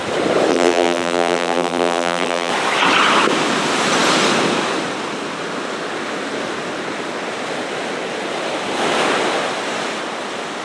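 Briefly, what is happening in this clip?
Ocean surf: waves breaking and washing toward shore in a continuous rush, swelling into louder crashes several times.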